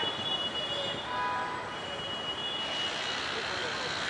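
Street background noise: a steady traffic hum with indistinct voices of people gathered close by, and a few faint, thin, high tones held for about a second each.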